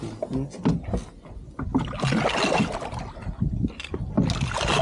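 Water splashing and sloshing as a muskie thrashes in a landing net at the side of a boat, with two sharp knocks about a second in and near the end.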